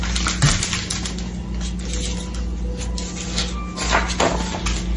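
Picture book being handled and its page turned: a few short paper rustles and soft knocks, the sharpest about half a second in, over a low steady hum.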